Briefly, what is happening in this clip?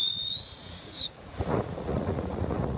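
Ocean surf breaking and washing up the beach, with wind buffeting the microphone.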